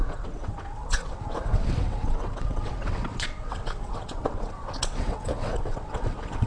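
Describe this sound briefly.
Close-up chewing and mouth sounds of a person eating rice and vegetable curries by hand, with many scattered sharp clicks throughout.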